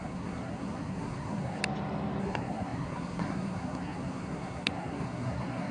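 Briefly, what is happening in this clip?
A steady low engine drone, even throughout, with a few sharp clicks at intervals.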